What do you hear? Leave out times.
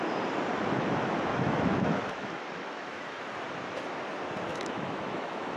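A small woodland creek trickling over rocks.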